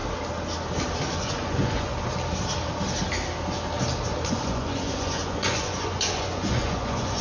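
A marker drawing a handful of short strokes on flip-chart paper, over a faint steady room hum.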